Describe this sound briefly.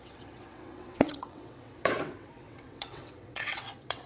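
Water poured from a glass jug into a stainless steel pot of toasted rice.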